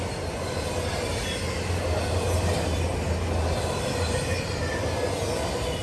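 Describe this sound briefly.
A freight train of autorack cars rolling past close by: a steady rumble of steel wheels on the rails, with thin high wheel squeal over it.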